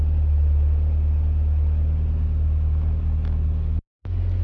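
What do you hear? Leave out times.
Engine idling steadily, heard from inside the cab, with a low even hum.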